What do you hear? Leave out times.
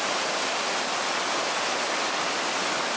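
Mae Klang Waterfall, a multi-tiered cascade, pouring over rock ledges: a steady, even rush of falling water that does not change.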